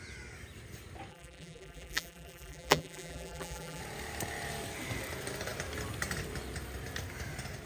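A broad knife chopping fish on a wooden block, with scattered sharp knocks; the loudest single knock comes about three seconds in. A crow caws a few times over a steady low rumble.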